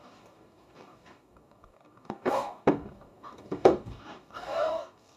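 Mostly quiet room, with a few short clicks and rustles about halfway through as a mirrorless camera with a kit lens is picked up and handled.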